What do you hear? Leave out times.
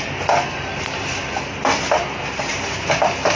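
A baking tray being handled and greased with oil, giving a dozen or so light knocks and taps at irregular times.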